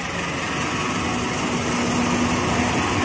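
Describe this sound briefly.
GE CC 206 diesel-electric locomotive hauling a freight train of flatcars through the station without stopping: engine running and wheels rumbling on the rails.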